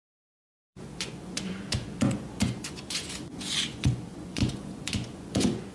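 Plastic toy horse hooves tapping on a wooden surface as the figure is walked along by hand: dead silence for the first second, then irregular sharp clicks about two a second, with a short rustle midway.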